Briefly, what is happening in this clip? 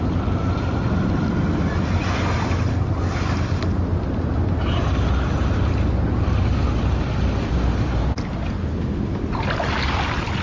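Traxxas E-Revo electric RC monster truck running, its motor whine shifting in pitch under a steady rushing noise.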